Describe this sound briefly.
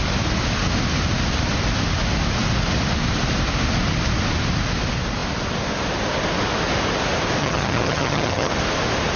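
Flooded waterfall, muddy water pouring over the falls in a steady, deep rushing.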